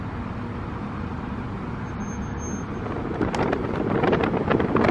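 Steady car or road-traffic noise. About three and a half seconds in, it is joined by louder, crackling wind buffeting the microphone.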